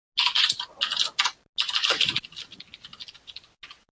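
Typing on a computer keyboard: a quick run of faint key clicks over the first couple of seconds, then a few sparser, fainter clicks.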